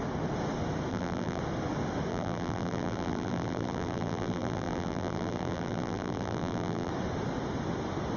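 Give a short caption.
Iguazu Falls' waterfalls pouring: a steady, loud rush of falling water.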